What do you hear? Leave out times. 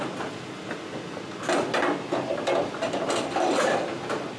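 Quarters pouring out of metal laundromat coin boxes into a bucket of coins.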